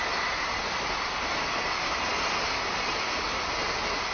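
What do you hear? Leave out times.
Container freight train passing behind an EF66 electric locomotive.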